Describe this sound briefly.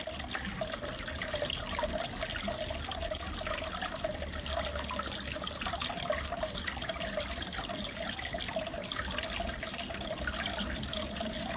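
Aquarium water trickling and bubbling steadily, with a constant fine crackle.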